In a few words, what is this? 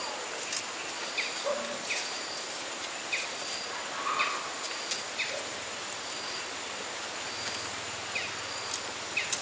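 puppies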